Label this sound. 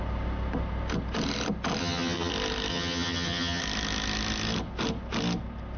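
impact driver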